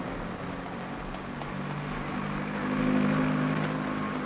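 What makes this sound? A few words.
truck engine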